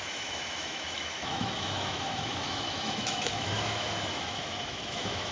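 Sawmill machinery running steadily with a constant high whine, growing louder about one and a half seconds in.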